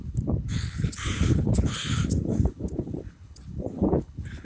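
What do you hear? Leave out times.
A large flock of crows cawing over and over, many birds calling at once.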